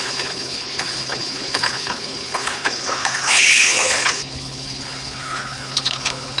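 Hand tools working on a motorcycle: scattered light metallic clicks and taps, with a brief rustling hiss about three seconds in and a few more clicks near the end, over a steady electrical hum.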